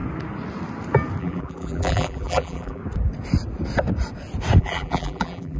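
Kitchen knife scraping and cutting on a wooden cutting board: a scrape as chopped raw lung is pushed across the board, then a run of sharp knife strokes from about one and a half seconds in as the knife slices through raw potato.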